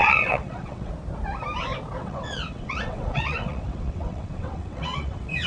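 Parrots calling: a run of short, harsh squawks, each falling in pitch. The loudest comes right at the start and others follow every half second to a second.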